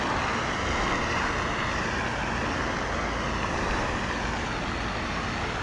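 Steady rushing outdoor background noise with no distinct events.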